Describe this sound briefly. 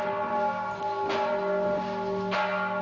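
Church bells ringing.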